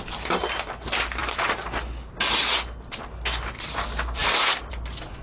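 A sheet of paper being sliced through with a sharp, slender Tojiro kitchen knife: several short papery swishes, one per cut, the sign of a keen edge that cuts paper cleanly.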